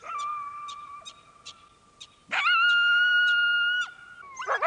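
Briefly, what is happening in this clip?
Coyotes calling.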